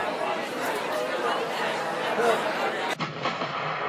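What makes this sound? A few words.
voices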